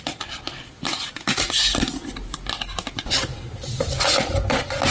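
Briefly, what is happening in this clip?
Close-up handling of a small cardboard blind box and its contents: fingernails clicking and tapping on the card and a plastic figure, with bouts of rustling.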